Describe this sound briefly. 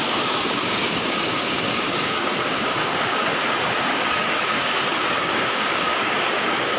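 Waterfall and rocky cascade water rushing in a steady, continuous wash.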